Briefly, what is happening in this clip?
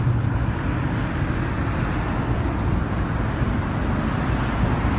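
Steady city traffic noise: a constant low rumble of car and bus engines and tyres on the road, with no single vehicle standing out.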